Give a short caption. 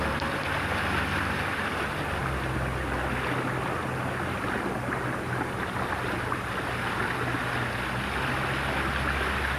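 Small motor launch under way: a steady low motor drone with water rushing and splashing along the hull. A couple of sharp knocks are heard late on.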